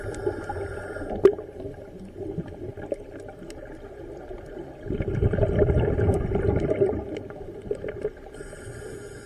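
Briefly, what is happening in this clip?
Scuba regulator breathing underwater.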